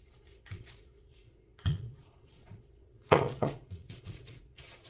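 Plastic sheet rustling and a few soft knocks as hands press and smooth rolled-out semolina dough under plastic and a wooden rolling pin is set down on a stone counter; brief sounds with quiet between them.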